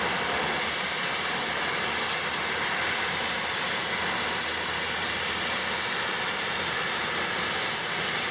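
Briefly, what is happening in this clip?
The twin Garrett TPE331 turboprop engines of a Dornier 228 running at low power while the plane taxis, a loud steady turbine whine with a high tone over a rushing noise.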